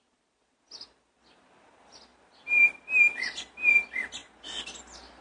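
A blackbird singing: a short high chirp, then a phrase of three clear whistled notes, each followed by a lower down-slurred note, that ends in thin, high twittering notes.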